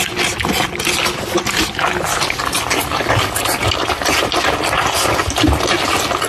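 Five-week-old American Molossus puppies eating mush together from a pan: a steady patter of many quick, irregular smacks and licks.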